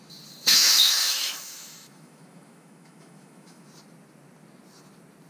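Air hissing out of a bicycle tire's valve as the tire is let down. The hiss starts softly, comes on loud just under half a second in, and fades away over about a second.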